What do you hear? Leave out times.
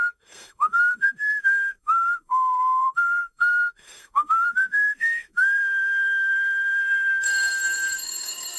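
A person whistling a tune in short notes, many of them scooping up into pitch, ending on a long held note.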